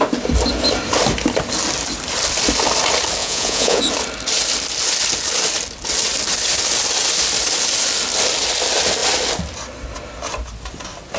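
Clear plastic sheet crinkling and rustling as it is handled by hand, in irregular bursts that are busiest a little past the middle.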